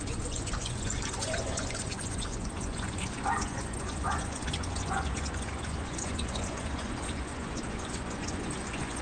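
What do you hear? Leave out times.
Water trickling steadily.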